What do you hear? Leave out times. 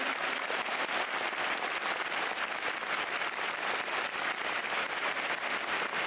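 A large stadium crowd clapping steadily, a dense even patter of many hands.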